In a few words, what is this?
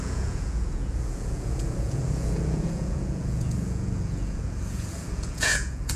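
tape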